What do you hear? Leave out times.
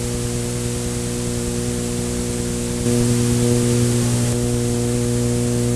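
Steady electrical mains hum with several even tones over a faint hiss.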